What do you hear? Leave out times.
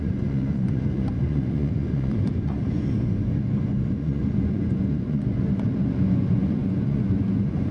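Steady cabin noise inside a Boeing 737-800 on approach: its CFM56-7 jet engines and the airflow over the fuselage make a loud, deep rumble with a steady hum, and a few faint clicks.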